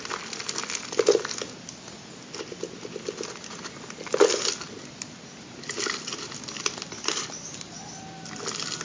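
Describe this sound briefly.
Hands scooping potting soil and pushing it into a thin clear plastic bottle.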